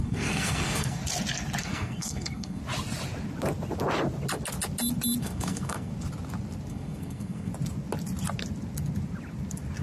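Coturnix quail pecking dried food from a hand and from the snow: a run of quick, light taps and clicks, thickest in the middle stretch, over soft rustling in the snow.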